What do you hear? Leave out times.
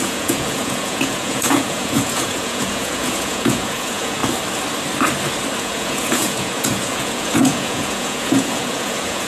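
Wet crushed slate-pencil clay being stirred and squeezed by hand in water in a plastic tray.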